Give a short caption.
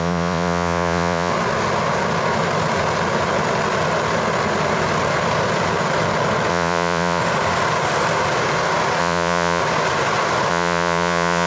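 Turbocharger-based jet engine with a lit afterburner running steadily, a loud, even rushing sound; the afterburner has a freshly built flame holder and a tacked-on nose cone and is working well.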